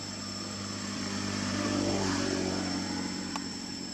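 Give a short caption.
Steady, high-pitched drone of forest insects, with motor vehicles passing in the distance.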